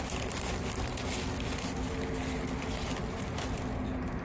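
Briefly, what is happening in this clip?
Steady outdoor traffic rumble.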